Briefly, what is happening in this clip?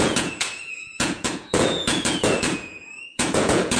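Fireworks going off in rapid bangs and crackles.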